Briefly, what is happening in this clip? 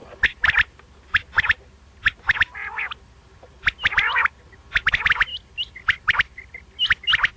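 Quail calling, a recorded quail call played as a hunting lure.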